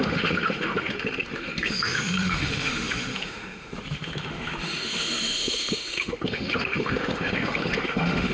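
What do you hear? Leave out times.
Scuba diver breathing through a regulator underwater: a short hiss on each inhale.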